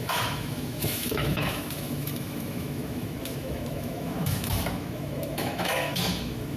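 Cookware clatter as a glass lid is set on a cooking pot: a series of sharp knocks and clinks, the loudest about one and a half seconds in, with a few more later on.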